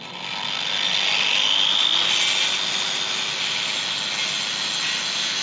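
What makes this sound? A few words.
circular saw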